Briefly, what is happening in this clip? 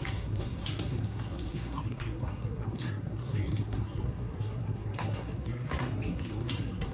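Close-up wet eating sounds.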